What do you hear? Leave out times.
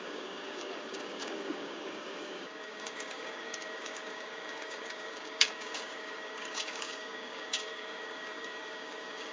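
A steady mechanical hum with a few faint tones.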